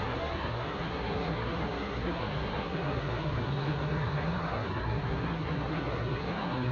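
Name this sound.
background noise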